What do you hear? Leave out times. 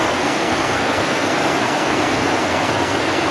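Heavy monsoon downpour: a steady, dense hiss of rain falling on a muddy yard and corrugated tin roofs.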